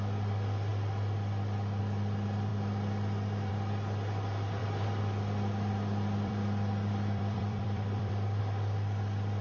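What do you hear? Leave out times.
Cabin drone of a small propeller aircraft's engines in cruise flight.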